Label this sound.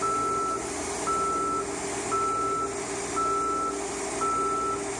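street sweeper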